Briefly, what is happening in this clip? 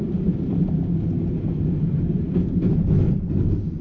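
Melbourne heritage streetcar running along street track: a steady rumble from its motors and wheels on the rails.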